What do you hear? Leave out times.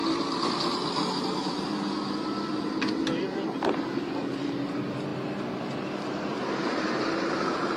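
Road and engine noise inside a car moving slowly in traffic, with faint voices in the cabin and a few sharp ticks.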